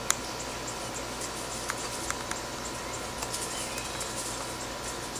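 Two dogs play-wrestling quietly on grass and dry leaves: a few faint clicks and rustles over a steady hiss and low hum.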